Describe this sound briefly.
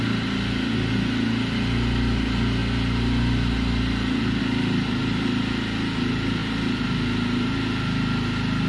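Jawa motorcycle's single-cylinder engine running steadily close up, loud enough to read about 88–90 dB on a sound level meter.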